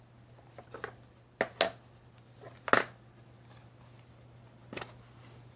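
Plastic ink-pad cases and small rubber stamps handled on a table: a handful of short clicks and taps as an ink-pad lid is opened, the loudest about three seconds in, over a faint low steady hum.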